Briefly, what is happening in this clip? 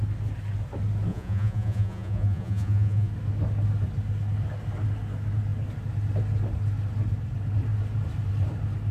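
Motorboat engine running under way with a steady low drone.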